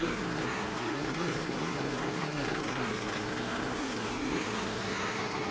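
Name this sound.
snowmobile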